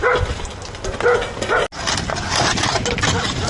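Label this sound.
dog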